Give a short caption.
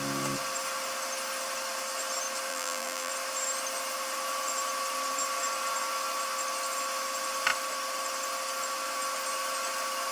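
A small motor running steadily, an even hiss with a constant whine, broken by three short sharp clicks.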